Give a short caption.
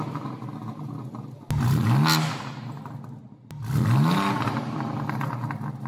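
BMW G82 M4's twin-turbo inline-six through an Armytrix sport-cat downpipe and Valvetronic valved exhaust, revved again and again at standstill: about fourteen quick throttle blips, each rising sharply in pitch and falling back to idle. The later blips come with the exhaust valves open.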